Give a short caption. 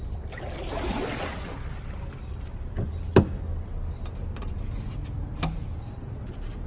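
Kayak paddling: water trickling and splashing off the paddle blade.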